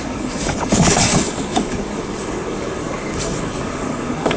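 Hollow plastic knocks and clicks from a plastic ride-on toy car being handled: a short cluster of knocks about half a second in, then two sharp clicks near the end.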